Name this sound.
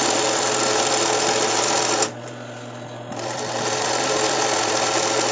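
sewing machine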